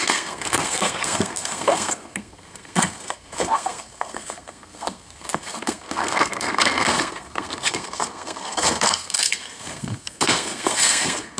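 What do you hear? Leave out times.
Cardboard and clear plastic crinkling and rustling in irregular crackles as a small ornament is worked out of an advent calendar door and handled in its plastic wrapper.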